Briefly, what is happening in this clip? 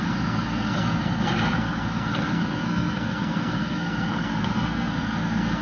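JCB 3DX backhoe loader's diesel engine running steadily while the backhoe works.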